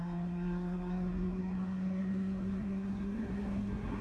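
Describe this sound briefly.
Honda Accord CB7's engine under hard track driving, heard loud from inside the cabin.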